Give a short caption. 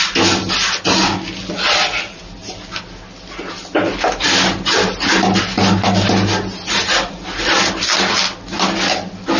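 Gloved hand sliding and pressing ceramic wall tiles into combed tile adhesive: irregular scraping and light taps, over a faint steady low hum.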